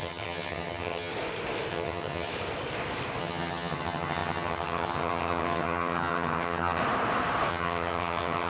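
Steady road noise of riding a bicycle along a city street, a hum of wind and traffic that grows louder about halfway through.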